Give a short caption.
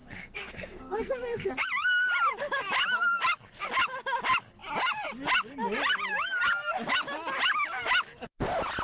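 Bichon frise giving long, high, wavering whining calls again and again, with people's voices mixed in.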